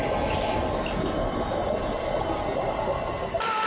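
Muffled underwater churning and bubbling as a heavy body thrashes in a pool. Shortly before the end it cuts abruptly to the brighter above-water sound of splashing, with a held tone over it.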